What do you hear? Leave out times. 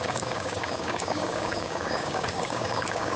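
Pork curry boiling hard in a large wok: a steady bubbling and spitting with many small pops.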